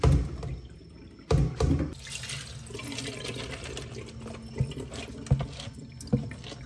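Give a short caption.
Soaked glutinous rice and its soaking water poured from a plastic basin into a stainless-steel colander in a steel sink, the water splashing and draining, with knocks and rattles of the rice and basin against the metal.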